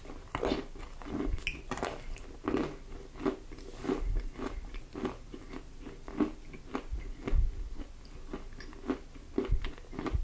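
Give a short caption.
A person chewing lumps of dry clay close to the microphone: a steady run of small, crisp crunches as the clay breaks between the teeth.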